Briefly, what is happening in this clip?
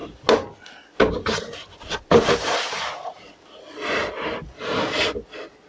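A PlayStation 5's white plastic side panel being worked loose and slid off the console: a run of sharp plastic clicks and knocks with scraping and rubbing between them.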